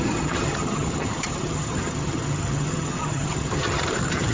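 Steady high-pitched chirring of insects in tall grass, with a few faint footsteps on a dirt track.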